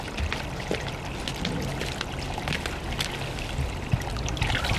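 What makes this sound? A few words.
hose water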